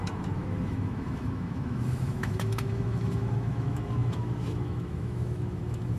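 Steady low background hum with a few sharp metallic clicks about two and a half seconds in, as the small T30 Torx retaining screw is fitted into the rear brake rotor by hand.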